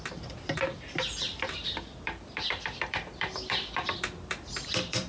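Wooden spoon knocking against the inside of a glass jug while stirring oat milk. Irregular taps at first, then near the end a fast, steady run of about five clinks a second, each with a short ring from the glass.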